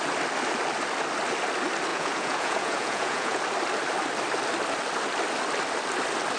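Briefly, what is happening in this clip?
Shallow rocky stream running steadily over stones and small cascades, a continuous even rush of water with no change throughout.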